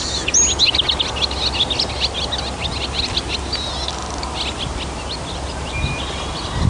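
Small birds singing and chirping: a quick run of high, rapid notes about half a second in, then scattered chirps. A low muffled rumble comes near the end.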